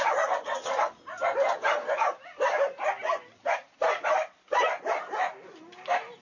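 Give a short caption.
Dogs barking over and over in rapid short barks, with a few brief pauses.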